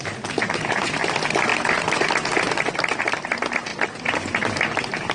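Small crowd applauding: dense hand clapping that dies away near the end.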